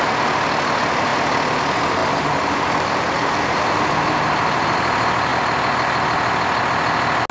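Heavy diesel water truck's engine idling steadily, with a low, even drone; the sound drops out for an instant near the end.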